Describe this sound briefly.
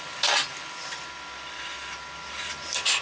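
About a dozen short, sharp scrapes and clicks of a white marking stick and metal measuring tools against an old steel file clamped in a vise.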